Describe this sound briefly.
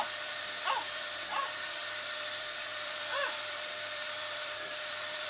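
Dyson DC07 Animal upright vacuum cleaner running steadily with its turbine nozzle on the hose: a steady hum with a high whine. Five short pitched cries rise and fall over it.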